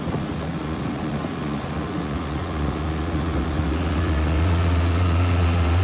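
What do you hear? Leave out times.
Cummins QSB 6.7 turbo-diesel inboard running a 9 m speedboat at high speed.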